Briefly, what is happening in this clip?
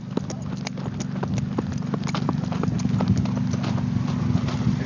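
Footsteps crunching on the dry, crusted lakebed, with a steady low hum from a running car engine that grows louder as the car is approached. The car has just been seen smoking.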